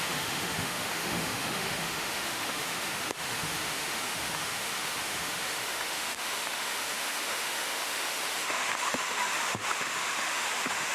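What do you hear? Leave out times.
Rain falling steadily.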